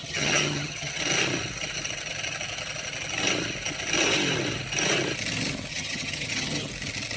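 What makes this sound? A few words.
motorcycle engine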